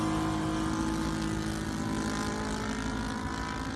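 NGH GF38 single-cylinder four-stroke gasoline engine driving the propeller of a radio-controlled model airplane in flight, holding a steady note that slowly fades as the plane flies away.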